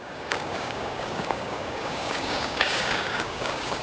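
Footsteps and rustling through dry grass and brush, a steady rustling noise that builds over the first couple of seconds, with a small click about half a second in.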